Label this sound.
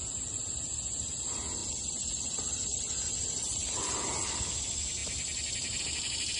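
insects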